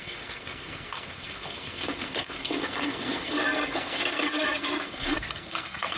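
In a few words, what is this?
wok roasting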